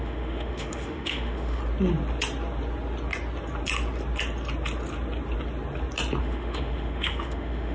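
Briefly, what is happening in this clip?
A person chewing a mouthful of fried chicken sandwich with her mouth closed, heard as scattered wet mouth clicks and smacks over a steady low hum.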